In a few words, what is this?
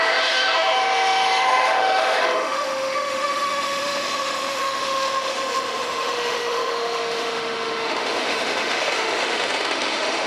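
freight train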